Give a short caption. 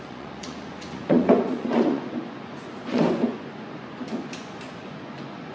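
Knocks and rattles of a camera tripod and monopod being handled and assembled on a table, as the column sections are twisted and the pole is fitted to the tripod head.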